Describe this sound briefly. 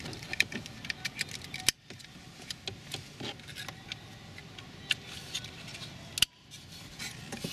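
Scattered clicks, taps and light rattles of hard plastic as a Toyota RAV4 power window master switch panel is handled and pressed back into the door armrest, over a steady low hum.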